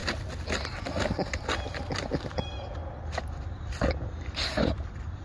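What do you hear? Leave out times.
A Weimaraner sniffing hard with its nose down in snow-covered dead leaves, scenting for small animals: an irregular series of short, sharp sniffs mixed with leaf rustles.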